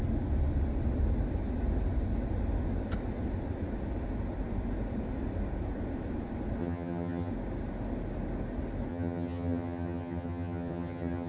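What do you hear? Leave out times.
A car driving on the road.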